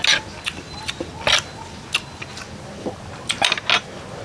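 Close-up mouth sounds of a person chewing soft, wet raw tuna kinilaw: scattered short wet clicks and smacks, with a quick cluster of them near the end.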